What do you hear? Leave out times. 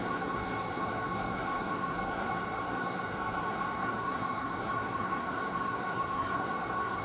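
Brushless electric motor and propeller of an FPV flying wing, an X-Foot 2207 2600kv motor, running at a steady cruise throttle as it flies. It makes a constant whine of several fixed tones over a hiss of rushing air.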